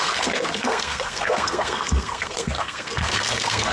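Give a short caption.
Shallow muddy pond water sloshing and splashing as hands grope through the mud and heave out a clump of mud and debris, in several uneven surges.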